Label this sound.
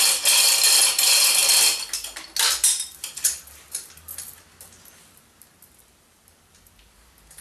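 chain hoist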